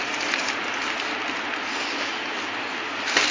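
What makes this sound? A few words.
glass ampule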